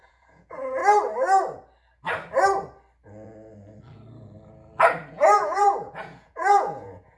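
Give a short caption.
Two dogs play-fighting: an older beagle barks and bays in loud, repeated bursts, with lower, drawn-out play growls in between.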